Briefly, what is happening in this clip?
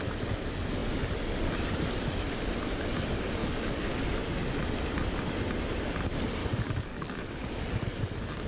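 Steady rush of a mountain stream running over rocks and boulders.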